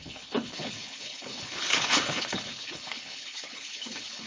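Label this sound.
splashing water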